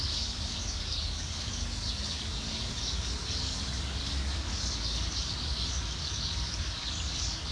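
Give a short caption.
Outdoor ambience of many small birds chirping and twittering, with a few clearer short calls, over a steady low rumble.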